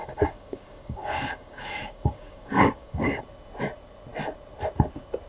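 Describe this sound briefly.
Graphite pencil sketching on paper.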